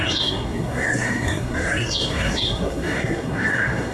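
A small bird chirping faintly: short, sharp downward chirps, about five of them spread irregularly, over quiet room tone.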